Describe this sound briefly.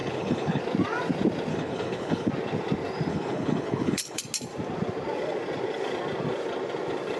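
Steady rushing noise of a fired crucible furnace melting aluminium. Sharp metal clinks of long tongs against the crucible come in quick groups of about three.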